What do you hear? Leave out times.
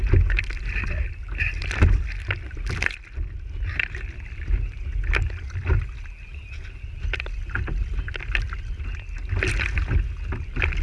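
Water rushing and slapping against the hull of a Lintel IOM radio-controlled sailboat under sail, heard from a camera on its stern, with a steady low rumble and many short, sharp splashes of spray and chop hitting the boat.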